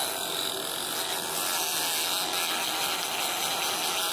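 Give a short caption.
Electric toothbrush running with a steady buzz while a capuchin monkey holds its head in his mouth, brushing and chewing on it.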